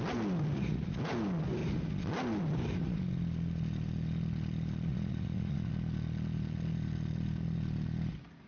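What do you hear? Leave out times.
MV Agusta F4 1078's four-cylinder engine idling through an Arrow carbon slip-on exhaust.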